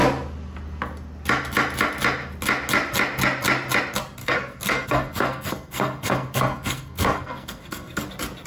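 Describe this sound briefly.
Chef's knife chopping a red onion finely on a wooden cutting board, the blade knocking the board with each stroke. A few single cuts come first.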